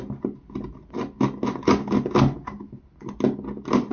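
T20 driver unscrewing the butt-pad screw of a Silverback MDR-X airsoft rifle stock, heard as an irregular run of sharp clicks and scratchy ticks from the driver and the stock parts being handled, loudest about two seconds in.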